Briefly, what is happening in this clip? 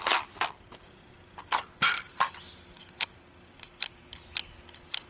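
Smith & Wesson M&P15 AR-15 rifle being handled: a long, irregular string of sharp metallic clicks and clacks from its controls and action, some coming in quick pairs or clusters.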